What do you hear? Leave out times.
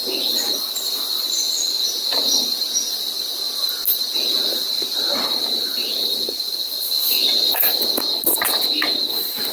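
A steady high-pitched insect chirring, like crickets, under a scattering of sharp clicks and light taps from soldering work on a CRT TV circuit board.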